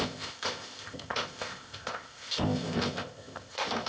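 Wooden drawer of a cedar chest sliding in and out on a new oak runner: wood rubbing on wood, with several knocks, the loudest about two and a half seconds in, and a quick run of clicks near the end.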